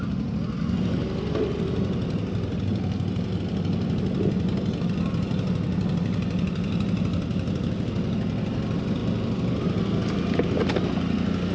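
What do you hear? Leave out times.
CFMoto CForce 1000 ATV's V-twin engine running steadily at an even, unchanging pitch while the quad rides down a dirt trail.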